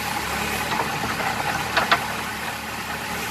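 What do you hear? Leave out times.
Backhoe loader's diesel engine idling steadily, heard from the cab, with a few sharp clicks or knocks.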